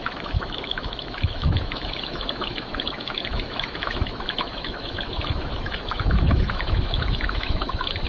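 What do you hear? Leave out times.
Wind buffeting the microphone in gusts over a faint steady insect drone.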